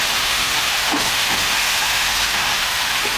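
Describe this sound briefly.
Potato-and-pea masala sizzling in a hot kadai.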